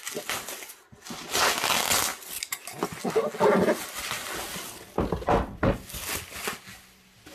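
Plastic bubble wrap rustling and crinkling as it is pulled away from a boxed model-train coach set, with a few sharp knocks about five to six seconds in as the box is handled.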